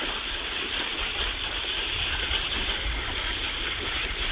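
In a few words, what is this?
wind noise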